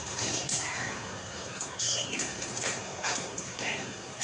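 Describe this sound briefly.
Babblers feeding on a tabletop.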